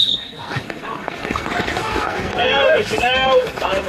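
A short, shrill whistle-like blast at the race start, then spectators shouting and cheering in high voices as a pack of children sets off running, with scattered footfalls on grass.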